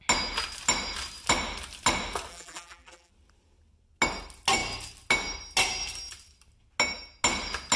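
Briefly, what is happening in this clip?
Hammer striking the hub bearing assembly of a 2000 GMC Yukon to knock it out of the steering knuckle.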